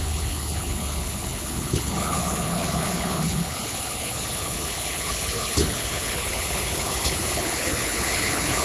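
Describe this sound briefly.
Steam locomotive drawing slowly toward the platform, a low rumble that grows louder as it nears.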